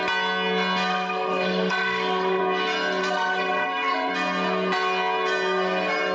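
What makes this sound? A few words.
church bell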